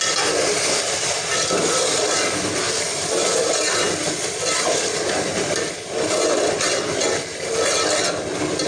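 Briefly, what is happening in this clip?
A metal spoon stirring and scraping chicken pieces with tomatoes and spices that are frying in ghee in a metal pot, the food sizzling under the stirring.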